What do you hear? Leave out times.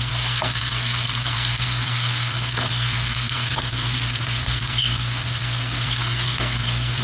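Chopped onion hitting hot oil with cumin seeds in a nonstick pan.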